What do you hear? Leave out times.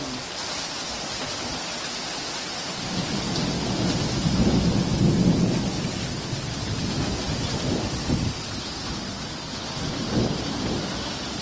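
Heavy rain pelting the ground in a steady hiss.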